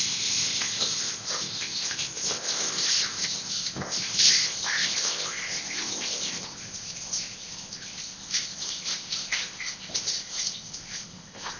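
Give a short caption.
Water from a handheld sink sprayer hose spraying onto a wet kitten and splashing into the sink basin, a continuous hiss whose splatter rises and falls as the spray moves over the animal.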